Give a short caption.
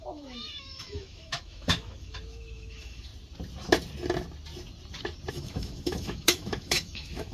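Cutlery clinking and tapping against a dinner plate during eating: sharp separate clinks at irregular intervals, about twenty in all, with quiet gaps between.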